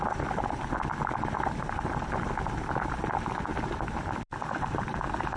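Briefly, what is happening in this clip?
Thick tomato curry gravy bubbling at a simmer in a pan, a dense, steady crackle of small popping bubbles.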